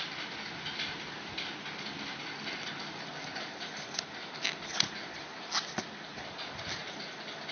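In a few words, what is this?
cardboard box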